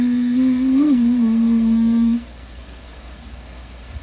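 A young woman humming one long held note that wavers and dips slightly in pitch about a second in, then stops about two and a half seconds in.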